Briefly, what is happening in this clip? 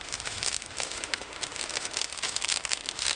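Plastic popsicle wrappers crinkling as they are opened and handled: a dense, continuous run of fine crackles.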